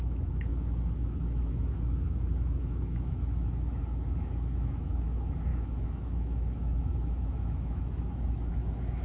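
Steady low rumble with no rhythm or change in level.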